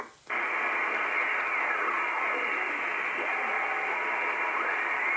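Icom IC-R8500 communications receiver in sideband mode giving steady shortwave band hiss. The hiss cuts out for a moment under half a second in as the mode is switched from LSB to USB. Faint whistling tones glide down and later up through the hiss as the dial is tuned.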